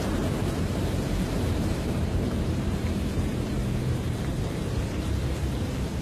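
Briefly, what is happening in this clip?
Loud, steady storm noise.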